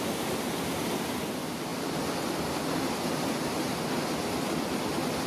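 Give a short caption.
Waterfall in full flow plunging into a rock pool, a steady rushing of water.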